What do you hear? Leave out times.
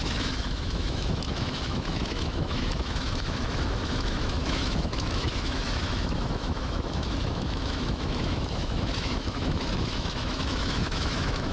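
Mountain bike rolling downhill over a wet, muddy and stony dirt track: steady tyre noise, with scattered knocks and rattles from the bike over bumps and stones, under steady wind noise buffeting the microphone.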